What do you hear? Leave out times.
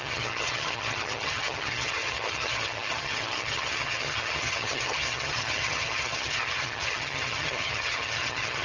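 Karaage (Japanese fried chicken) deep-frying in a pot of hot oil: a steady, dense crackling sizzle of bubbling oil that stays the same throughout.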